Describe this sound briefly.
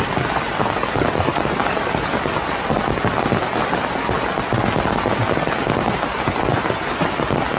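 Steady heavy rain: an even hiss with many individual drops ticking through it, unchanging throughout.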